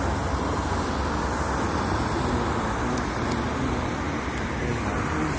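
Steady road traffic noise: the low hum and rumble of cars passing through an intersection.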